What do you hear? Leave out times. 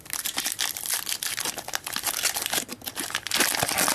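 A Magic.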